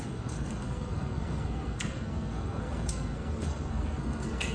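Eating sounds of seafood being chewed and handled by hand: a few sharp clicks and smacks, about three over the few seconds, over a steady low room hum.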